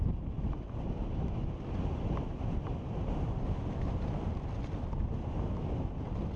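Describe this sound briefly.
Wind buffeting a helmet-mounted camera's microphone during a fast mountain-bike descent: a loud, steady rumble, with a few faint clicks from the bike.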